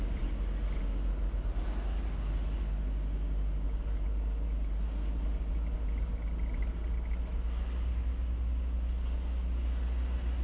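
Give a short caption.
Steady low rumble of a vehicle's engine and road and wind noise while driving along a road.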